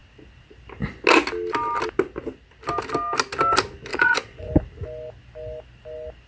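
A sharp click, then several short touch-tone (DTMF) key beeps from a Western Electric telephone keypad. From about four and a half seconds in, the Northern Telecom DMS-10 switch sends a fast busy (reorder) tone, two tones pulsing on and off about twice a second, instead of an accepted signal: the dialed feature code is not being taken.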